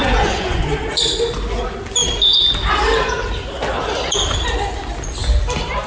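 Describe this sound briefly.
Badminton rally in a reverberant sports hall: sharp racket hits on the shuttlecock and footfalls on the wooden court floor, with players' voices calling out now and then.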